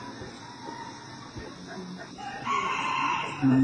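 A rooster crows once, about a second long, in the second half, under the steady hiss of an old tape recording.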